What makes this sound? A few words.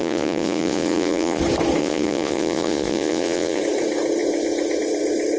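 car engine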